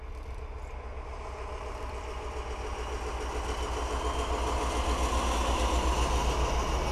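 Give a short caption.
A diesel-hauled train of withdrawn coaches approaching and passing.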